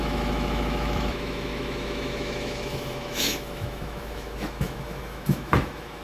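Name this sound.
excavator engine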